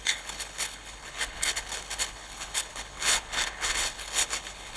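Chicken breast strips sizzling steadily in a cast-iron pan over charcoal, with a single sharp click about a third of half a second in.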